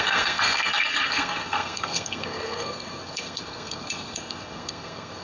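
Small Honda carburetor body set down on a steel drain pan, clattering and scraping on the metal for about a second and a half, then a few light clicks as small parts are handled.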